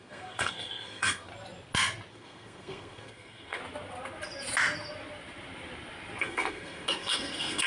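Irregular sharp metallic clinks and knocks, about ten of them, as the stage parts of a submersible water pump are handled and fitted onto the pump shaft during reassembly.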